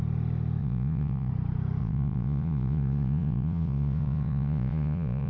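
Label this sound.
motorcycle exhaust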